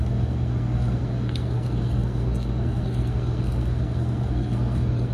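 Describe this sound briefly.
A person chewing pizza with the mouth close to the microphone, giving scattered small wet clicks and smacks. Under it runs a steady low hum.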